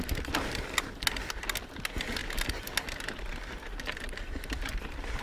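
Knolly Fugitive mountain bike rolling fast down rocky dirt singletrack: tyres crunching over gravel and stones, with many sharp clicks and rattles from the bike. Wind rumbles on the microphone throughout.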